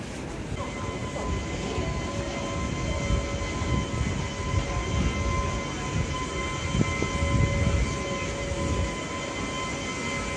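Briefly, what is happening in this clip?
Outdoor ambience of a busy pedestrian street: a rumble of walking-crowd noise and movement.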